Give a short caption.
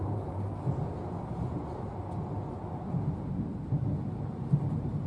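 Running noise of a Class 43 HST (InterCity 125) train at speed, heard from inside a passenger coach: a steady deep rumble of wheels on the rails.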